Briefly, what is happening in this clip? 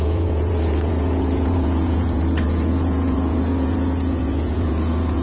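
Steady, loud low drone of running machinery, with an angle grinder cutting into a steel pipe fitting.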